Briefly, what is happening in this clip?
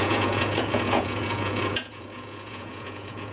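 Lathe workshop sounds, starting with scattered light clicks and knocks as the flywheel is set up in the chuck.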